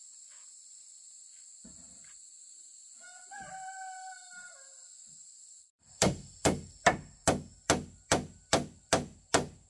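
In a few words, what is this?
wood striking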